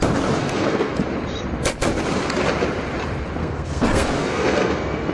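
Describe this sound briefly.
Fireworks going off across a city: about a dozen sharp bangs, some in quick pairs, over a constant background din of many more distant firecrackers and fireworks.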